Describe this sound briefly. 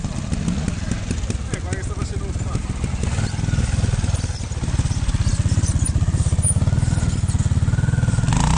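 Trials motorcycle engine running at low revs throughout.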